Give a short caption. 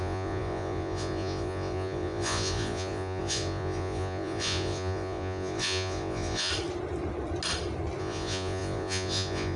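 Kitchen knife knocking against a plastic cutting board while raw chicken breast is sliced thin.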